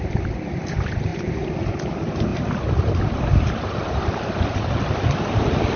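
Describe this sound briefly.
Tidal floodwater rushing across a fishpond embankment.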